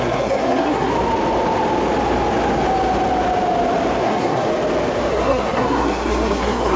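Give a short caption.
BART trains in the station: a loud, steady rumble and hum.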